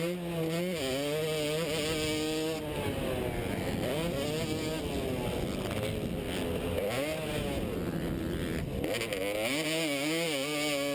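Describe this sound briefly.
250-class motocross bike engine racing flat out, revving up and backing off again and again.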